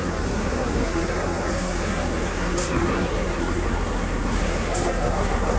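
Mitsubishi Montero II engine idling steadily.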